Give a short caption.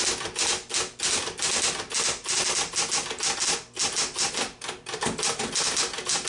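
Smith-Corona-built Concord 12 electric portable typewriter being typed on: fast runs of key strikes over the electric motor's hum.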